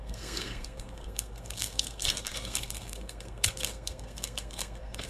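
Foil wrapper of a hockey trading-card hobby pack being torn open and crinkled as the stack of cards is pulled out, with a run of irregular sharp crackles.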